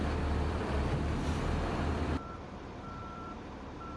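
A heavy engine runs loudly with a deep hum, then gives way suddenly to a quieter background in which an aircraft tow tractor's backup alarm beeps three times, about one half-second beep each second.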